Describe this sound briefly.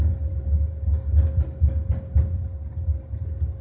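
Airbus airliner rolling out on the runway just after an automatic landing, heard from the cockpit: a loud, uneven low rumble from the wheels and engines, with a steady hum and irregular knocks as the wheels run over the runway.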